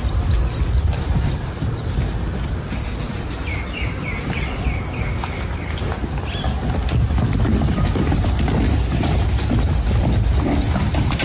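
Horse hooves clopping, the steps getting louder and closer together from about two-thirds of the way in. Quick, high repeated chirping runs over them.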